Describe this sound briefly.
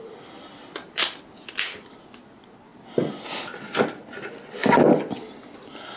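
Handling noise from a coiled steel cable lock: about a dozen irregular knocks and clacks as the sleeved cable and plastic lock head are moved about and knocked against a bar counter.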